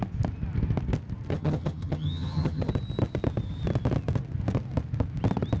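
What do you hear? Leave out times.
Fireworks display: aerial shells bursting in quick succession, a dense run of bangs and crackles over a constant low rumble.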